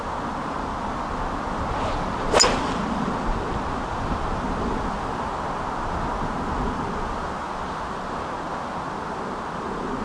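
A golf club striking the ball on a full swing: one sharp crack about two seconds in, over a steady hiss of outdoor air.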